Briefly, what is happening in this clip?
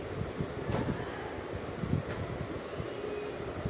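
Steady background room noise, a low rumble and hiss such as a running fan makes, with a few faint clicks.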